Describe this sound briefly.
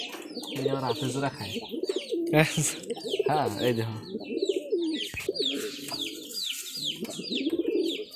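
Domestic pigeons cooing continuously, a low rolling chorus.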